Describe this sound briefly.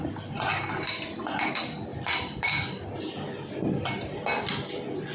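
Ceramic dishes clinking.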